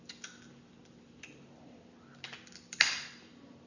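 Crab leg shell being cracked and snapped apart by hand: several small clicks, then a sharp, loud crack about three seconds in.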